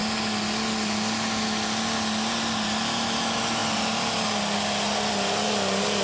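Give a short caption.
International super stock pulling tractor's turbocharged diesel engine running at full throttle under load as it pulls the sled.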